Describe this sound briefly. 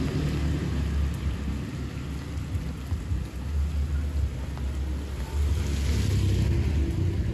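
Heavy rain falling steadily while a motor vehicle passes close by, its engine running low and its tyres hissing through water on the wet road.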